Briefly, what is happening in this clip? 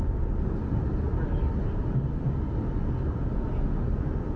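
Cabin sound inside a Class 450 Desiro electric multiple unit pulling away and picking up speed.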